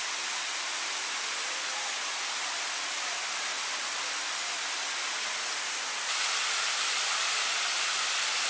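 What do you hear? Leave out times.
Steady rush of flowing water from a garden waterfall and stream.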